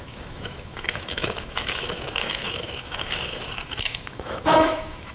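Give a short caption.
Reamer blade scraping around inside the cut end of a copper pipe to deburr it, in faint rasping strokes with light clicks.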